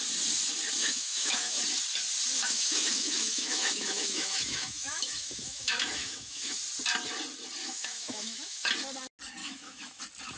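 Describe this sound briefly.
Food sizzling in hot oil in a cooking pot while a spoon stirs and scrapes it, in repeated strokes.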